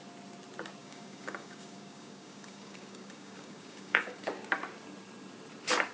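Handling noise from a nylon parachute and shock cord being stuffed into a Mariah 54 model rocket's body tube: scattered faint ticks and rustles, a few sharper clicks about four seconds in, and one louder click near the end.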